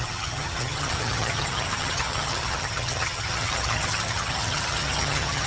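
Shallow stream water flowing over stones, a steady wash with a low rumble underneath.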